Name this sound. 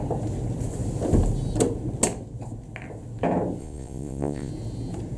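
billiard balls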